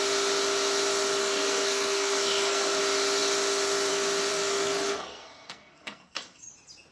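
Electric pressure washer running, a steady motor-and-pump hum under the hiss of the water jet as it blasts the skin off a scabbard fish. The sound cuts off suddenly about four and a half seconds in, leaving a few light clicks and knocks.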